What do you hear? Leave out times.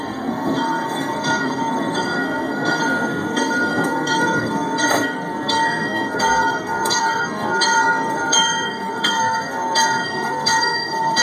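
1964 ALCO C424 diesel locomotive approaching at low speed, its V16 engine running louder as it draws near.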